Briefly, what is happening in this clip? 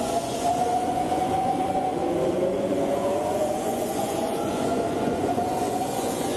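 Keisei 3700 series electric train pulling away and picking up speed.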